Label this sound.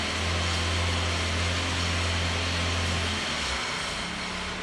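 engine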